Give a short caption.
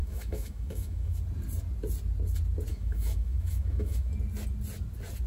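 Shaving brush working lather over a stubbly cheek and chin: faint brushing strokes in quick succession.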